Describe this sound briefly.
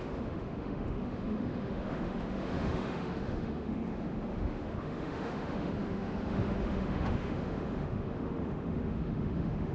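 Wind buffeting the microphone on a riverbank, over the rush of the river.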